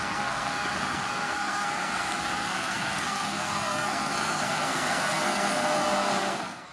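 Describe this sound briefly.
Claas Jaguar 940 forage harvester chopping maize and blowing it into a trailer, with a New Holland T7 tractor running alongside.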